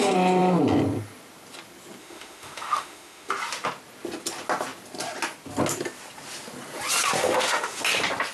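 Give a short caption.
Stepper motors of an XY pen plotter, driven by an Easy Stepper test driver, whining in pitches that rise and fall as they move the pen carriage, with two brief louder, harsher spells.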